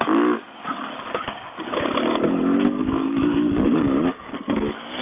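Dirt bike engine revving at close range as the rider works the throttle on the trail, the note rising and falling and held high through the middle, easing off briefly about four seconds in.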